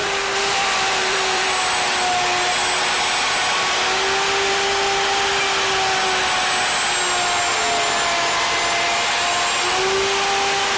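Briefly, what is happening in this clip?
Plunge router on a sled jig running continuously while its cutter surfaces a board in a shallow pass of about 1/16 to 1/8 inch. It makes a steady high whine whose pitch sags slightly now and then as the bit takes load in the wood.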